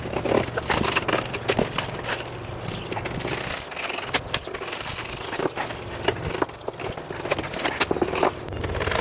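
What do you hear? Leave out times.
Irregular scraping and scrubbing strokes on the wooden surface of an old water-damaged table, with scattered sharp knocks and handling bumps.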